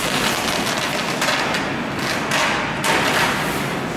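Large sheets of white paper rustling and crackling as they are lifted, curled and slid across a tabletop, in several separate bursts.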